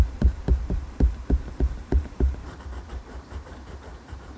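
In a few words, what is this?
drawing on paper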